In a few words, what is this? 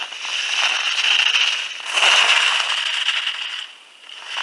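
skis on snow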